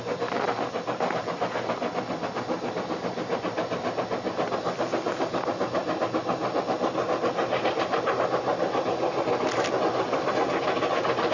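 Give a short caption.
QJ-class steam locomotives working hard at the head of a long freight train, their exhaust beats coming in a steady, rapid rhythm.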